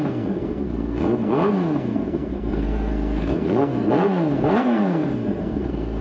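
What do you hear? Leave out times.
Kawasaki ZX-10R inline-four idling steadily through a full titanium Racefit slip-on exhaust with the catalytic converter removed.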